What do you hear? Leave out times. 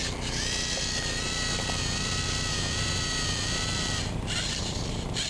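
LEGO Mindstorms NXT servo motors and plastic gear trains whirring as a small wheeled robot drives over concrete. In places the whine wavers in pitch.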